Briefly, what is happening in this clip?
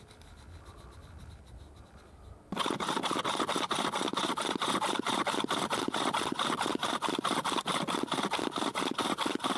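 Flint drill bit being twisted by hand into hard antler, stone grating on antler.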